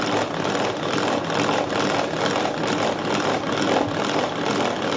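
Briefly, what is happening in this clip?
Tupperware Saetta Chef hand-cranked whisk turned quickly: a steady whirring of its gears and beaters with a fast, even pulse from each turn, churning egg yolks into whipped egg whites in the plastic jug.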